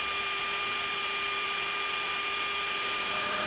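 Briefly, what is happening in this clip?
Steady jet aircraft noise in flight.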